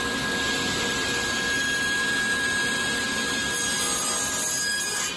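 SawStop table saw running with its standard blade, cutting a board in repeated shallow passes to notch out a dado, with a steady high blade whine. The cutting noise swells about one and a half seconds in and eases off near the end.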